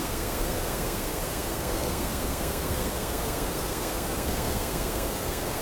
Unnamed Road, Colombier, France - tawny owl singing
Lonely Tawny owl singing in the night. The weather is cloudy, temp 8-10 C°, Gentle breeze on the treetop and on the montain slope. About 50m from me. A place with a narow valley with less noise pollution (beside airplanes!)
Recording Gear : 2 AT4021 in ORTF, Sound Device Mix pre 6. + 3db, 80hz lowcut filter
20 April 2019, 22:30